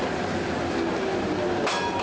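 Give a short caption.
Historic tram running over street rails: a steady rumble and hum from the motors and wheels, with occasional sharp clicks.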